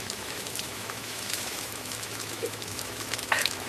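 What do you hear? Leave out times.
Water spraying and pattering down like rain, a steady hiss dotted with sharp drop crackles.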